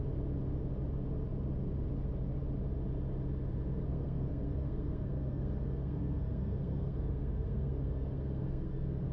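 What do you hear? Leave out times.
Agusta AW119 helicopter's turboshaft engine and rotors running steadily at flight rotor speed, heard from inside the cockpit. A constant low drone carries faint steady whining tones above it.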